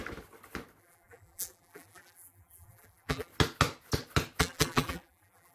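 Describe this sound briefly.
Parkside PKA 20-LI-A1 cordless compressor running while it pumps up a basketball.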